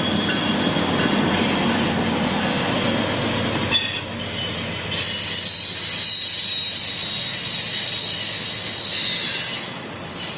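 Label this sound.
freight train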